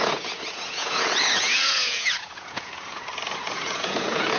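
Large electric RC monster trucks running on a dirt track, their motors whining up and down in pitch as they speed up and slow down. The sound is loudest about two seconds in, drops briefly, then builds again near the end.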